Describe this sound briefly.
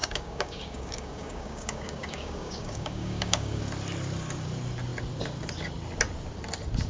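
Light, irregular metallic clicks and ticks of a small Allen key working a screw on a motorcycle's tank fairing.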